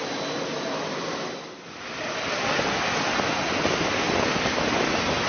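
High-pressure water spraying from a robotic aircraft-washing arm's nozzle and splashing onto the airframe, a steady hiss of water. It dips briefly just before one and a half seconds in, then comes back louder.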